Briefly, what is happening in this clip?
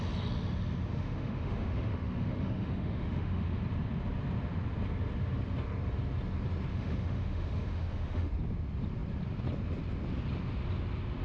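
Steady road noise heard inside a moving car.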